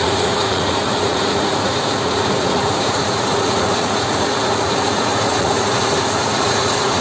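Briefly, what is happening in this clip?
Stone-quarry machinery running.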